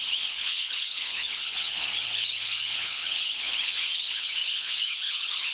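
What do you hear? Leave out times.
A dense, unbroken, high-pitched screeching chorus of hundreds of rainbow lorikeets flocking in to roost.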